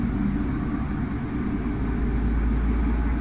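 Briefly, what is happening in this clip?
An S-Bahn train of a DB class 143 electric locomotive and x-coaches running along the track, a steady rumble that grows gradually louder.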